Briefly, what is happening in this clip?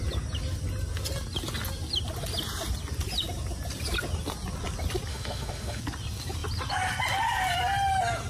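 Free-range chickens calling around the yard, with a rooster crowing.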